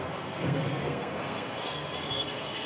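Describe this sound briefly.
Steady background rumble of room noise in a classroom.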